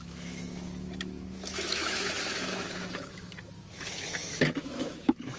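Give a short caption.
Water scooped up in a plastic bucket and poured into a plastic cooler, splashing and trickling.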